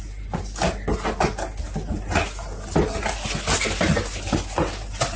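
Cardboard box being opened and handled: irregular scrapes, rustles and light knocks of the lid and cardboard flaps, with one sharper knock about three seconds in.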